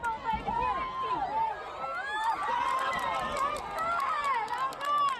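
Crowd of spectators at a football game shouting and cheering, many high-pitched voices at once, dying down near the end.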